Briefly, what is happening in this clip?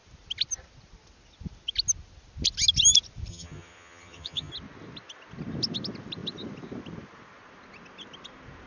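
European goldfinches calling.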